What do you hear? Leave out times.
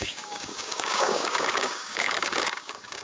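Irregular clicks, clinks and rattles of hand work on a car's gearbox from underneath.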